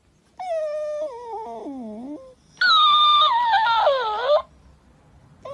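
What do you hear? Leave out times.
Shiba Inu puppy whining: three long, wavering whines, each sliding downward in pitch, with short pauses between them.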